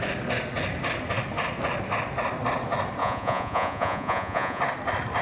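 HO scale model steam locomotive running with its sound playing, a steady chuffing in an even beat of about four a second as it pulls a string of coal hoppers.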